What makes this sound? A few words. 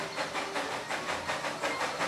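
steam locomotive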